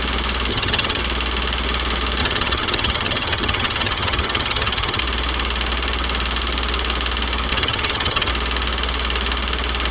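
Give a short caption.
Film projector running steadily, a continuous mechanical whirr and clatter over a low hum, as silent 8mm home-movie film is played back for transfer.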